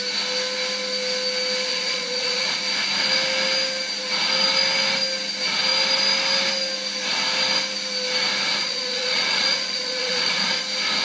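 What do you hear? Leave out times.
Vacuum cleaner running steadily with a constant whine, its suction sound swelling and easing as the hose is passed over a Shiba Inu's coat.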